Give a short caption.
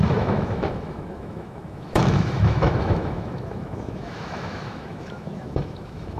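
Aerial firework shells bursting in a display: about ten sharp bangs at irregular intervals, each trailing off in a long echoing rumble.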